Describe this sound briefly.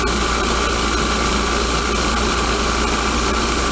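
Harbor Freight Warrior bench grinder running steadily with a high whine, a small piece of steel held against its wheel to grind an angle on it.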